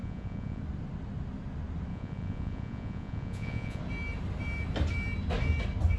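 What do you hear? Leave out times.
Lower-deck cabin of an Alexander Dennis Enviro400EV electric double-decker bus: a steady low rumble.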